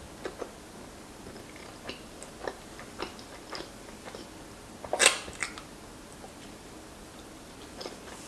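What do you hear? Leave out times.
Close-miked chewing of soft pasta: faint, wet mouth clicks and smacks at irregular intervals.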